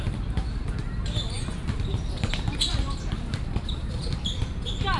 大安森林公園, 大安區 Taipei City - Next to the basketball court
Next to the basketball court, in the park